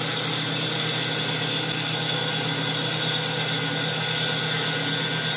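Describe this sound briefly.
CNC wood lathe with a saw-blade cutter head cutting along a spinning baseball bat blank, 3 mm per pass: a steady mix of motor whine and the blade cutting wood.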